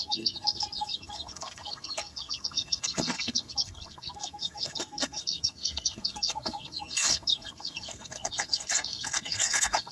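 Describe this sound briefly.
Fast, continuous high-pitched chirping trill in the background.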